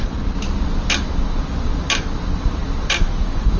clock ticking, can be used as a loo